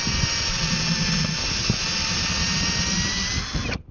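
WOSAI 20V WS-MD13 brushless cordless drill running under load, boring into a wooden beam with a hole saw: a steady motor whine that rises slightly in pitch, with rough low rumbling from the cut. It stops abruptly near the end.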